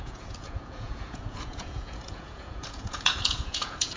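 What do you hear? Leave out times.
Handling sounds of a cut plastic bottle and a sheet of corrugated cardboard being moved about.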